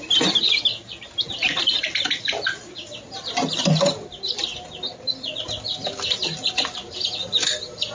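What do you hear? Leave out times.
A group of month-old kampung chicks peeping almost without a break in rapid high chirps, with a few lower clucking calls now and then. Sharp taps and brief wing flutters are mixed in.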